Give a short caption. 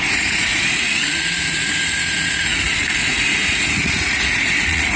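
Mini RC helicopter's small electric rotor motors spinning up to speed: a loud, high whirring with a faint steady whine.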